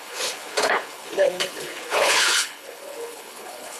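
Metal slotted ladle and spoons clinking and scraping against a plate and frying pan while fried adhirasam are lifted out and pressed, a few short clicks with one louder half-second rasp about two seconds in.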